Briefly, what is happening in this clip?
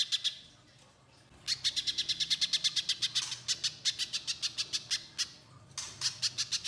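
Little spiderhunter singing.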